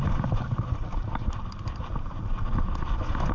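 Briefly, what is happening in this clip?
Mountain bike rolling down a dirt singletrack: tyres crunching over dirt and stones, and the bike rattling and knocking over bumps, with a constant low rumble of wind on the microphone.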